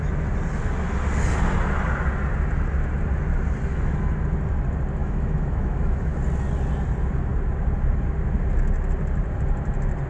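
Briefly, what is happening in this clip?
Steady engine and tyre rumble of a moving car heard inside its cabin.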